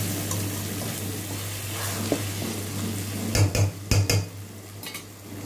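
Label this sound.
frying food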